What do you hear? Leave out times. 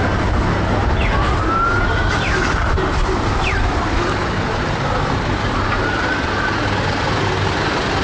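Street traffic.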